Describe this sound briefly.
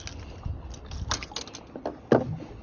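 Small metallic clicks and clinks of fishing pliers and a lure's hooks as they are worked out of a bass's mouth, an irregular run of short sharp ticks.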